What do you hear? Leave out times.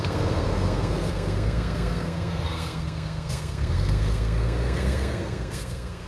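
Dump trucks' diesel engines running under load to raise their hydraulic tipper beds, the engine note shifting up and down.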